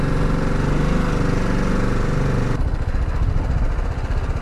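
BMW G 310 GS's single-cylinder engine running as the motorcycle rolls slowly. About two and a half seconds in it changes to an idle with a rapid, even beat.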